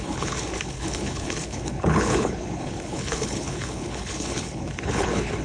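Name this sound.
chalk powder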